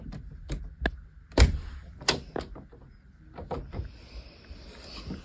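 Handling noise from a handheld phone: a run of clicks and knocks, with two louder thumps about one and a half and two and a half seconds in.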